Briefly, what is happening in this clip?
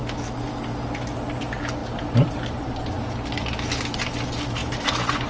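Paper towel rustling as a raw steak is unwrapped and handled, over a steady low hum.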